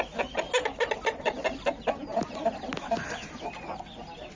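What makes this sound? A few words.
rooster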